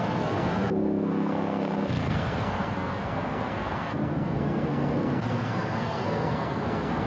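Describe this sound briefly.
Roadside traffic: a steady wash of road and tyre noise as cars drive past.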